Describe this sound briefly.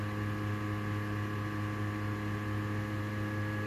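Heller 250 mm exhaust fan running steadily, a motor hum with an airy rush.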